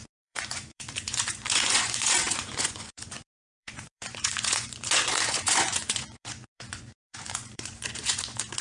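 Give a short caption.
Foil wrappers of Panini Select football card packs crinkling and tearing as they are opened by hand: a run of irregular crackles and rustles with short pauses.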